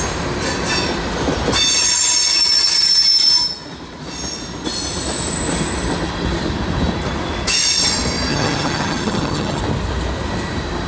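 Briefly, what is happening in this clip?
Freight cars rolling past on steel rails.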